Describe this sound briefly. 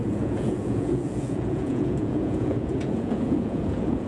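Running noise heard inside a KiHa 40 diesel railcar under way: a loud, steady rumble of the diesel engine and wheels on the rails, with scattered clicks as the wheels cross rail joints.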